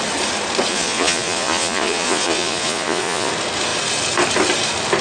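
Chopped onions frying in olive oil over a low flame, with a steady, gentle sizzle. A wooden spatula stirs and scrapes them in the pan in short, irregular strokes.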